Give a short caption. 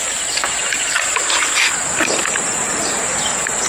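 Steady high-pitched insect chirring, like crickets, runs underneath. Over it come scattered small clicks and wet taps as oil is poured from a plastic bottle onto raw flounder and rubbed in by hand.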